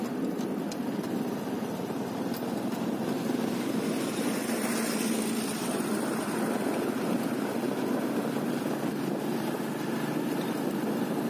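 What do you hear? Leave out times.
Small motorcycle engine running steadily while riding along.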